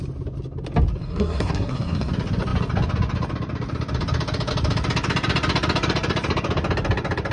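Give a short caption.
Pickup truck engine idling, first heard from inside the cab.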